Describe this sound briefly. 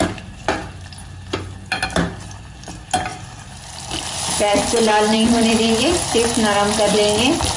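Chopped onions frying in oil in an aluminium pressure cooker, stirred with a steel spoon.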